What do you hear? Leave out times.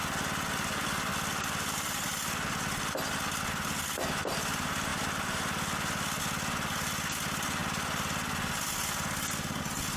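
Small gasoline engine of a Woodland Mills HM122 portable bandsaw sawmill running steadily, not cutting.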